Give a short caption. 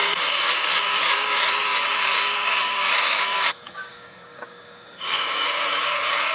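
Half-horsepower Baldor bench grinder's abrasive wheel grinding a high-speed steel lathe tool bit held against it by hand, a steady harsh grinding over the motor's hum.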